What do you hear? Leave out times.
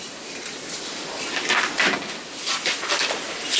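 Hatchet splitting a log into kindling: irregular sharp knocks of the blade striking and biting into wood, with short pauses between strokes.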